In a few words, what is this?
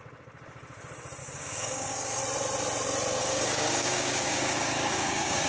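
tractor engine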